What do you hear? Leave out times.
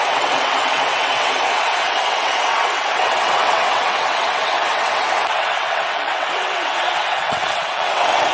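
Stadium crowd noise: a steady din of many voices that holds at an even level throughout.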